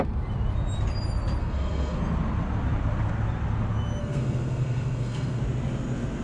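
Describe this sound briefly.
A pickup's seatbelt being unbuckled and its door.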